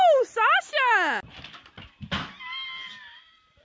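A child's high-pitched shrieks: three quick cries that rise and fall in the first second and a half, then a short knock and a held, wavering cry that fades out before the end.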